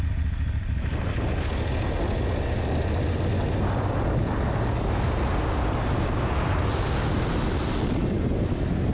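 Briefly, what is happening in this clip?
BMW F 750 GS motorcycle running on the road, its parallel-twin engine a steady low drone under rushing wind noise on the microphone.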